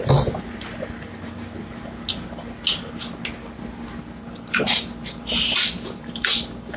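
Close-up chewing of french fries: faint, irregular mouth clicks and smacks, several short ones spread throughout.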